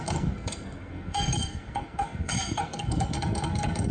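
Metal fork beating beaten egg with milk in a bowl: a quick run of clinking taps of the fork against the bowl, which thins briefly about a second in and then picks up again.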